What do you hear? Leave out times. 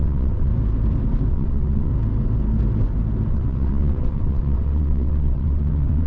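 Car engine and drivetrain heard from inside the cabin, a steady low drone whose pitch steps up and down as the 7-speed dual-clutch gearbox changes gear. A few sharp clicks come through over it.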